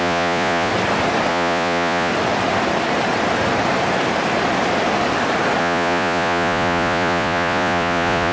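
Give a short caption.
Steady rain falling on the surface of a lily pond, an even, unbroken hiss of drops striking water and lily pads.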